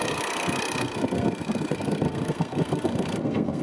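Electric sailboat winch running under load as it hauls in a line, a steady motor whine that cuts off suddenly about three and a half seconds in.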